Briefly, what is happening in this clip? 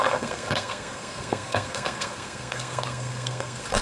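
Fingers picking and prying at a plastic blister pack holding a phone case: scattered light clicks and crackles of the plastic.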